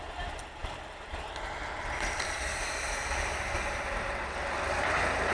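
Heavy diesel engine running under load as a semi-truck is moved up a ferry landing ramp, a steady low rumble that grows louder about two seconds in and again near the end.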